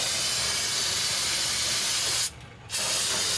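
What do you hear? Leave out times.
Aerosol can spraying cleaner in a steady hiss onto a greasy drum-brake backing plate.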